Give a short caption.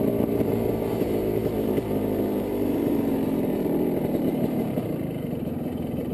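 1997 TM Racing 250 Cross single-cylinder two-stroke engine running at low revs as the motocross bike rolls slowly along, its note wavering a little.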